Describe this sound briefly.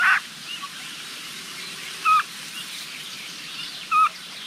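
Frogs calling.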